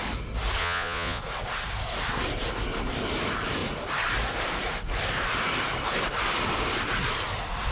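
Hands rubbing and smoothing anthracite four-way stretch carpet down onto a plywood panel, a rough brushing hiss that swells and fades with each stroke.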